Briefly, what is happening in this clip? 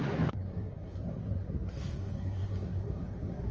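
Steady low outdoor rumble with a faint steady hum.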